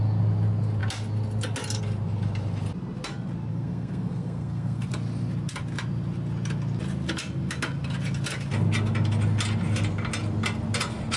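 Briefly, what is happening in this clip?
A screwdriver clicking and scraping against the pressed-steel parts of a toy truck as a clip and pin are pried off a hoist lever. Sharp metallic clicks and short scrapes come irregularly over a steady low hum.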